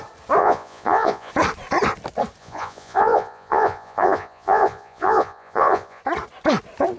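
Coonhound barking treed at the base of a tree: a steady string of short chop barks, about two a second, each rising and falling in pitch. This is a tree bark, the sign that the dog has a raccoon up the tree.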